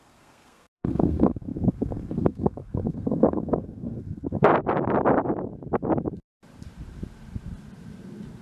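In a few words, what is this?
wind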